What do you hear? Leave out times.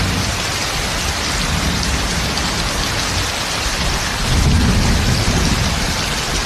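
Heavy rain pouring down in a steady downpour, with low rolls of thunder.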